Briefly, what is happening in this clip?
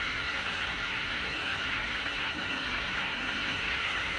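Lynx Adventure LX 600 ACE snowmobile, with its four-stroke twin-cylinder Rotax engine, running at a steady cruising speed, its pitch holding level, under a steady hiss of track and wind noise.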